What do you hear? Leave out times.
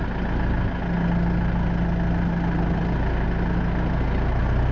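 Lucas portable swing-blade sawmill's engine running steadily while milling a blackbutt log: a loud, even drone whose pitch wavers slightly.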